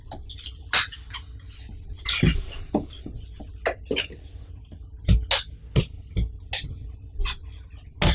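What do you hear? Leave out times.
Cardboard TV box and its plastic-wrapped packing pieces being handled: scattered scrapes, taps and crinkles as pieces are pulled out and the box is tipped, with a few sharper knocks of cardboard.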